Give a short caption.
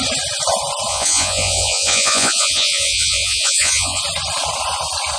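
Hot refined oil sizzling steadily as maida dough cups deep-fry in a steel pot.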